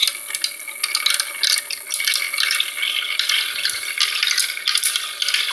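Tornado-vortex toy running: water swirling and churning in a clear plastic cylinder, with a steady faint whine from its small motor and irregular ticks and splashes as beads and bubbles whirl in the funnel.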